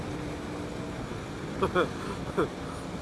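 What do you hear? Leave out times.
Motorcycle engine under full-throttle acceleration over heavy wind rush.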